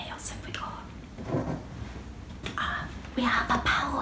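A woman whispering close to a microphone, ASMR-style, in short breathy phrases that come thicker in the last second or so.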